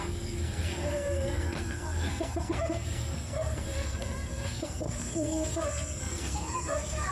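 Chickens clucking in short calls scattered throughout as they forage for bugs.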